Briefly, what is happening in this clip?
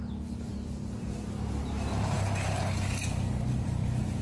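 Outdoor ambience with a steady low motor hum.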